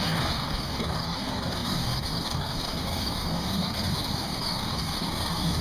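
Mercury outboard motor idling out of gear with a steady low hum, with water noise around the boat.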